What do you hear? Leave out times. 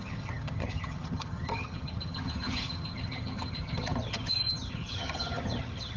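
A few faint clicks and handling sounds from a camcorder as its fold-out LCD screen is swung open.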